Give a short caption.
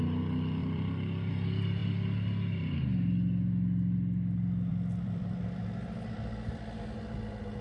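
Off-road 4x4 SUV engine revving under load on a muddy track.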